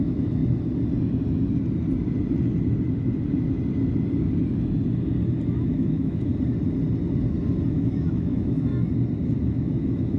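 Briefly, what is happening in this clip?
Steady cabin noise inside a Boeing 737 on its approach, flaps extended: a constant low rumble of engines and airflow, with a faint high whine.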